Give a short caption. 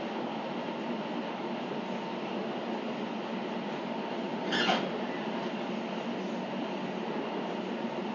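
Passenger train running, heard from inside the coach: a steady rumble of wheels on track.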